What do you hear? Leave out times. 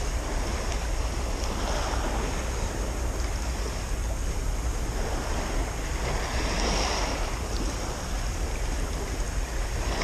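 Calm sea water lapping.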